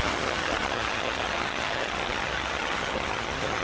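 Shallow, rocky burn with water running over and between stones, making a steady rushing, rippling sound.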